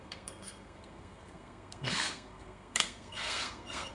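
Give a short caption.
Clicks and short rubbing, grating sounds as a 10 mm drill bit is fitted into the keyless chuck of a Workzone cordless drill-driver and the chuck is turned by hand to grip it. A sharp click comes just before the last burst of rubbing.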